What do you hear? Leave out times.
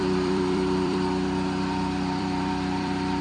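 Old-style circle sawmill running free at its operating speed of about 525 RPM, the head saw spinning with no log in the cut. A steady drone with several held tones.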